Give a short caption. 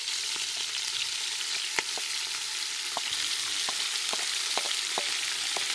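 A kitchen knife slicing onions on a wooden cutting board.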